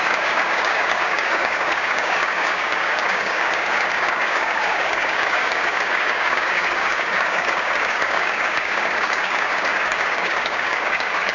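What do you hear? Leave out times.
Audience applauding steadily.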